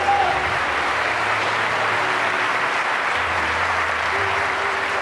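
Congregation applauding steadily, with soft held low notes from an instrument underneath.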